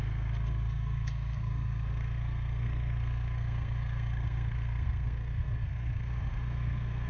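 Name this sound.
motor scooter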